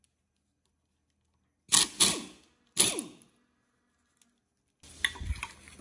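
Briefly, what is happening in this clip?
Sharp metal knocks and clicks from hand tools working on a 1970 Honda PAL moped engine's magneto and crankcase.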